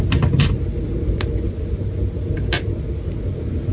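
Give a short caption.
Small LEGO plastic bricks clicking faintly as they are handled and pulled apart by hand: a dozen or so light clicks at irregular intervals, over a faint low hum.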